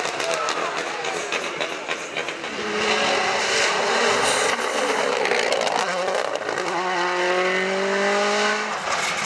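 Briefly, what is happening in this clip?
Several rally cars passing at speed one after another, their engines revving hard. The pitch climbs and drops over and over through gear changes and lifts off the throttle.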